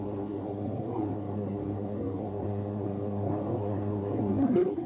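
Steady low hum and dense rushing background noise of an old sermon recording, unchanging through the pause. A man's voice sounds briefly near the end.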